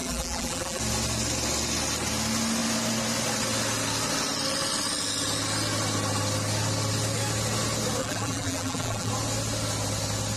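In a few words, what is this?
truck engine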